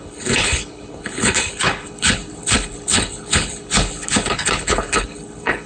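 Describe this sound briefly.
Kitchen knife chopping onion and cilantro on a bamboo cutting board, separate knocks that come quicker as it goes.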